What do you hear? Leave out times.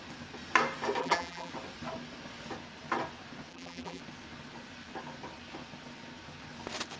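Wooden spatula stirring and scraping thick, cooked rice-flour dough around a steel karai, with irregular knocks and scrapes against the pan. A steady low hum runs underneath.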